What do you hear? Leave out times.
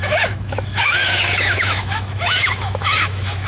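Electric motor and drivetrain of a radio-controlled truck revving in short bursts, about seven of them, each a brief whine that rises and falls in pitch, over a steady low hum.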